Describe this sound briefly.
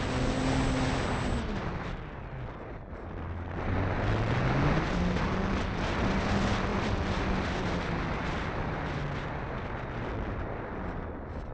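Wind rushing over the onboard camera's microphone of a Diablo flying wing in flight, with its motor and propeller whining and gliding down and back up in pitch as the throttle changes.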